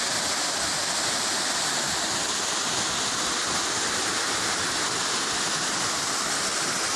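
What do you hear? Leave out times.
Small waterfall pouring into a rock pool: a steady, unbroken rush of falling and splashing water.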